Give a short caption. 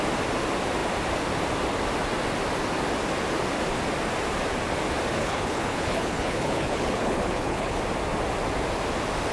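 Rough storm surf breaking and washing in around the wooden pilings of an ocean pier: a steady, unbroken rushing of water with no single wave crash standing out.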